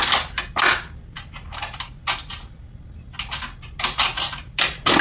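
Metal clicks and taps as the table saw stand's steel tube handlebar and bolt hardware are handled and fitted into the stand bracket, in scattered single clicks and small clusters, with a quicker run of clicks near the end.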